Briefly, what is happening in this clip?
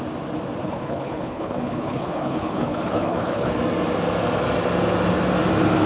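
Tram passing on street track.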